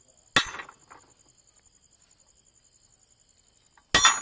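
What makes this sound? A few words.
centre punch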